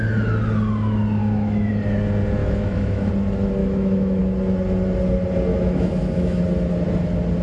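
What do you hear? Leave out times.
Ferrari Enzo's V12 engine running steadily at low revs while cruising, heard from inside the car.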